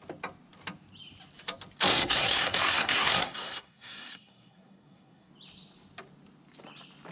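Cordless impact wrench hammering for about a second and a half while backing out a bumper bolt, then a brief second short burst. Light clicks and knocks of tools and metal parts around it.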